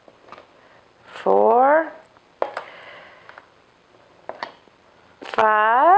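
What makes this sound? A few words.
woman's voice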